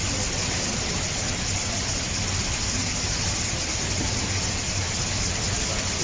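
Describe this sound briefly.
Steady background hiss with a low hum and faint, indistinct voices; no distinct event stands out.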